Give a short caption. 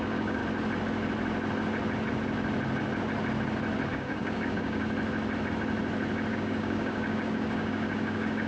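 Small electric motor of an airbrush compressor running steadily, a low even hum with a faint higher whine.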